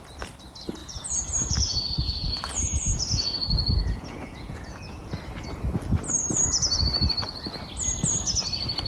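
A songbird singing short, quick trilled phrases that step down in pitch, four phrases in two pairs, over the soft, irregular thuds of a walker's footsteps.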